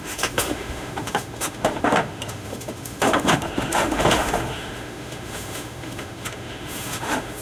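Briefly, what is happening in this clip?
Hands handling an opened HP 3457A multimeter's chassis and front panel on a workbench: scattered clicks, knocks and rustles of metal and plastic parts.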